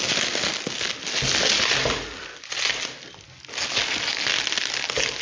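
Black plastic bin-bag wrapping crinkling and rustling as it is pulled and worked off a computer monitor, with a brief lull about two and a half seconds in.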